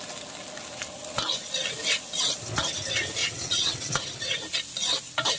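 Diced vegetables sizzling in a hot steel wok, then a metal ladle scraping and stirring them against the wok, about two scrapes a second from a second in.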